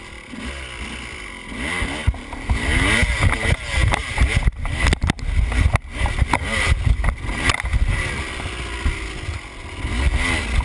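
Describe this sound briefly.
KTM enduro dirt bike engine revving up and down repeatedly as it is ridden over rough ground. Knocks and rattles come through as the bike jolts over bumps.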